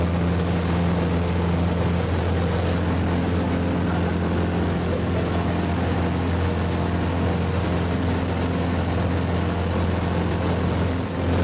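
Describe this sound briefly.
Single-engine floatplane's piston engine and propeller running steadily at high power, heard from inside the cabin during the takeoff from the water and the climb-out.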